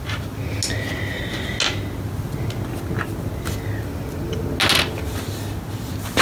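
Small metal and plastic parts of a CNC belt tensioner being handled and set down on an MDF board: about five sharp clicks and taps spread out, with a faint thin ringing for a few seconds after the second one.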